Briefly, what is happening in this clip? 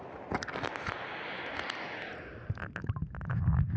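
A phone in a waterproof case being dipped into river water: rushing water noise with handling clicks.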